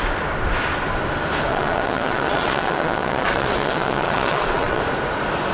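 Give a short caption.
Airbus A350-900's Rolls-Royce Trent XWB turbofans at takeoff power as the jet rolls down the runway and lifts off.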